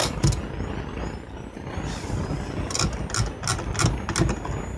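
Olympus Pen EE-3 shutter released with a sharp double click, followed by a faint rising whine typical of the Kako PS-10 flash recharging. About three seconds in comes a run of about five sharp clicks a third of a second apart, the ratchet of the camera's thumbwheel film advance being wound.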